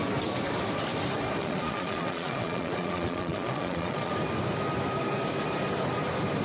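Steady, train-like roar of tornado wind with a thin, steady high whistle running through it, and a couple of faint knocks in the first second or so.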